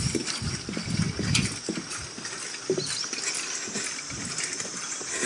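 Footsteps of a person walking across a pedestrian suspension bridge deck: a string of soft, uneven footfalls.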